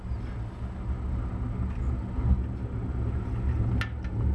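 Homemade wood gasifier boiler firing: a steady low rumble of the syngas flame in the secondary burn chamber and the combustion-air blowers running, with a sharp click about four seconds in. The secondary burn is lit with the primary air open, a state in which the owner finds it soon goes out.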